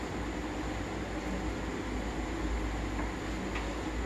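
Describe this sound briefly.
Cumin seeds sizzling steadily in hot oil in a kadhai, over the steady hum of an induction cooktop's cooling fan.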